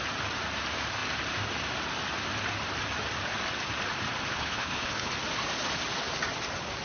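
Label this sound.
river water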